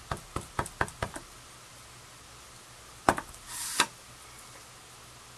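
Clear acrylic stamp block tapped quickly and repeatedly against a Stampin' Up! ink pad, about seven light clicking taps at roughly four a second, inking the stamp. A little later comes one louder knock and then a brief scrape ending in a click.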